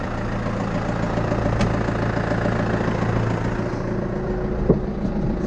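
Tractor engine idling steadily, with a faint click about one and a half seconds in and a short sharp sound about four and a half seconds in.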